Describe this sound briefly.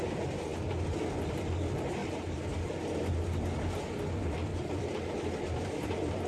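A ZCU-30 diesel-electric locomotive heard from inside its cab while running at speed. Its diesel engine gives a loud, steady low drone over the rumble of the train on the track.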